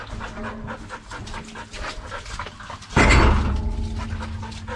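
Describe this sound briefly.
A dog panting quickly and steadily.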